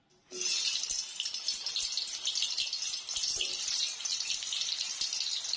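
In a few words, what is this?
frying oil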